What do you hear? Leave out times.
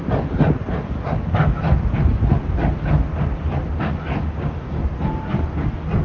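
Narrow-gauge steam train crossing a steel trestle bridge.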